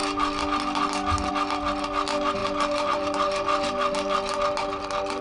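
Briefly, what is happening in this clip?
Coffee beans (Brazil Santos) popping in a hand-held roaster shaken over a gas flame: rapid, irregular high crackling, described as 'pichi-pichi', over the rattle of the beans tumbling in the drum.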